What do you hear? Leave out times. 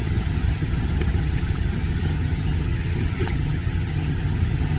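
Steady low rumble of a small boat's motor running at an even speed over calm water.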